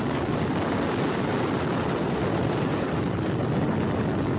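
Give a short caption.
Kawasaki Ninja 400 parallel-twin engine running hard at track speed, heard from on board under heavy wind rush on the microphone.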